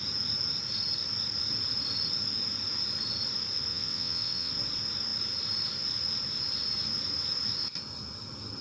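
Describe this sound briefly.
Chorus of night insects calling: one steady high-pitched trill.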